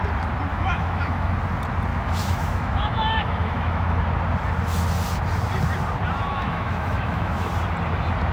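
Outdoor soccer-pitch ambience: a steady low hum with faint, distant players' voices, and a short shout or call about three seconds in.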